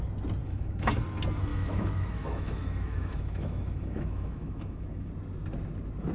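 Inside a van's cabin while driving slowly over a dirt track: a steady low engine and tyre rumble, with occasional sharp knocks and rattles, the loudest about half a second in.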